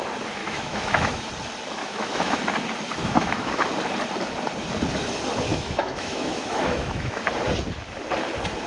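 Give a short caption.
Nukeproof Mega 275 mountain bike riding down a dirt jump trail: tyres rumbling over the ground, with irregular knocks and rattles over bumps and landings and wind on the microphone.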